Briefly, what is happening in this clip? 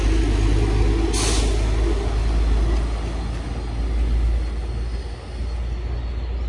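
A heavy motor vehicle's low engine rumble.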